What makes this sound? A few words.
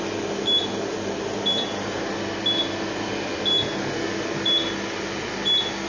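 laser cutter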